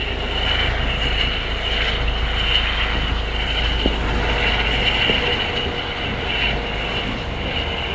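Airbus H135 helicopter taking off and climbing away: turbine and rotor noise with a steady high whine over it. The low rumble eases about halfway through as the helicopter climbs off.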